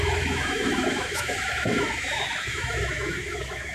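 Paper rustling as the pages of a textbook are turned over, with one short knock about two seconds in.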